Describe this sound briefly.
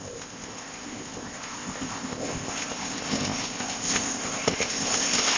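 Dog sled runners hissing over packed snow as the sled is pulled along.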